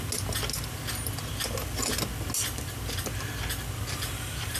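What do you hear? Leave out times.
Small metallic clicks and clinks of brass clock wheels and arbors being handled and fitted into a clock movement's plates.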